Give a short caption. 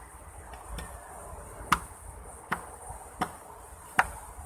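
Kitchen knife chopping chili on a wooden table: about seven sharp chops at uneven intervals.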